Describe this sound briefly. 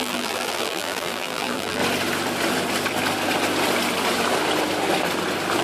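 Toyota Land Cruiser 4.5 VX engine running at low revs as the truck crawls through mud, its note rising and falling with the throttle, over the tyres squelching and splashing through mud and water.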